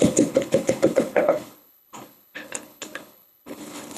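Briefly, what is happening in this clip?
Wooden pestle pounding chilies, garlic and salt in a deep wooden mortar.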